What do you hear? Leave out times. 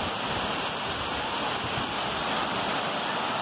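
Waterfall rushing steadily as white water pours into a rocky pool.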